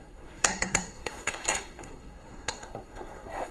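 Light clicking and clatter of a ring of plastic measuring spoons being handled and set down on a countertop: a quick cluster of sharp clicks about a second in, then a couple of single clicks.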